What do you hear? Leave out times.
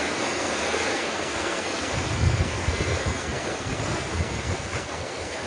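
Heavy rain pouring steadily onto a tiled courtyard and leafy plants, a dense even hiss.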